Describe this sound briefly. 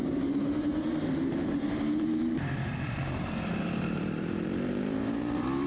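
KTM supermoto's single-cylinder engine ridden hard, revving up and dropping back again and again as it shifts through the gears, heard from a camera mounted on the bike.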